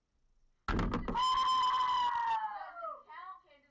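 A sudden loud thump against the hoop the camera sits on, then a child's long, high-pitched yell that falls slowly in pitch over about two seconds.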